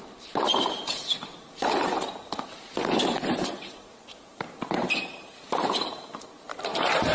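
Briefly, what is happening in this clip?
Tennis rally on a hard court.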